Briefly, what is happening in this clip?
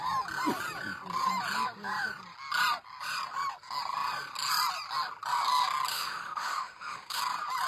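A large flock of cranes calling overhead: many overlapping calls in a dense, constant chorus.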